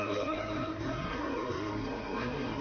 Place des Armes, Luxemburg - orchestra playing
walking away from Places des Armes, to escape The Sound of Silence...
(Olympus LS5, Primo EM172)